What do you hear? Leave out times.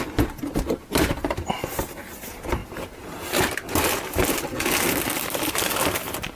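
A cardboard model-kit box being opened and its contents handled: scattered taps, knocks and scrapes.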